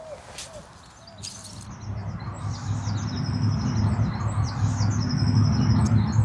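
Small birds singing, repeated short high trills, over a louder low rumble that builds from about one and a half seconds in and eases off near the end.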